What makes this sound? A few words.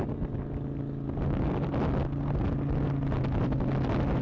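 truck engine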